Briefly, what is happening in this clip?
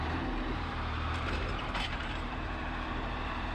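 Swaraj 744 FE tractor's three-cylinder diesel engine running steadily under load in third gear, pulling a seven-tine cultivator through dry stubble.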